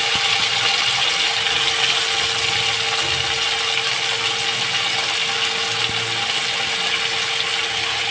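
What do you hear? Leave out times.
Sliced onions sizzling steadily in hot mustard oil in a kadai, a constant crackling hiss.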